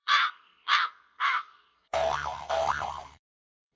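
Three crow caws, short and harsh and about half a second apart, then a warbling tone that rises and falls twice over hiss and cuts off suddenly.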